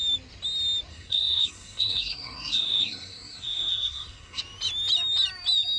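Downy raptor chicks begging while being hand-fed: a string of high, thin calls, each about a third of a second long, about two a second, growing faster and overlapping about four seconds in.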